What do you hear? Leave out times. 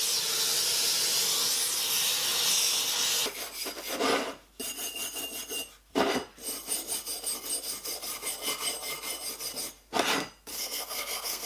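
Gas torch flame hissing steadily and loudly as it heats a copper dome for silver soldering.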